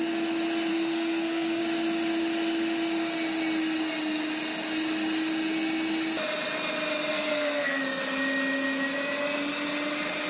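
Naniwa Super Grinder electric meat grinder running steadily, its motor humming as it grinds onion. The motor's pitch dips briefly about two-thirds of the way through, then comes back up.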